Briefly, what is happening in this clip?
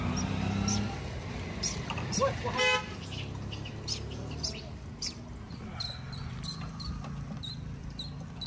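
Street traffic.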